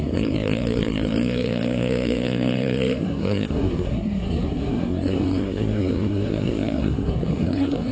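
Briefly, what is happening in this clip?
Dirt bike engine running hard, its pitch rising and falling repeatedly with throttle and gear changes, over steady wind noise on the helmet camera.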